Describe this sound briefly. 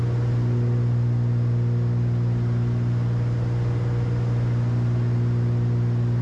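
Cessna 310Q's twin piston engines and propellers droning steadily in flight, heard in the cockpit: a constant low hum with a few steady overtones over a noise haze.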